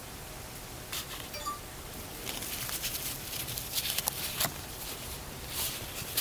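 Close rustling and crinkling of a paper tissue being handled and rubbed over a small plastic figure, with scattered light clicks and taps.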